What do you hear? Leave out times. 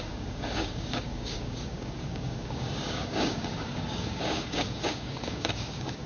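Wooden pencil drawing on paper: a string of short strokes at an uneven pace as lines are sketched in.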